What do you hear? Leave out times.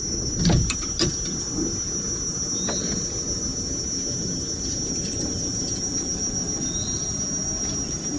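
Steady high-pitched insect drone.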